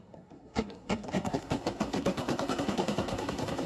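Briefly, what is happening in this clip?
Brother PE800 embroidery machine sewing the placement stitch for an applique piece.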